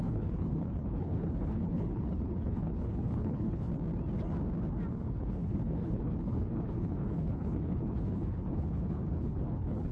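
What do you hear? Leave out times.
Loud, steady roar of a jet airliner's engines and rushing air, heard from inside the cabin as the plane climbs after takeoff, deep and even throughout.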